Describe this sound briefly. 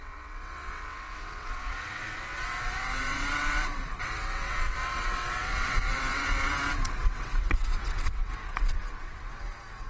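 Kawasaki KDX125 two-stroke single-cylinder engine accelerating hard.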